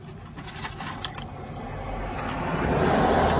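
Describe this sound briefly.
A vehicle driving past on the road outside the parked car.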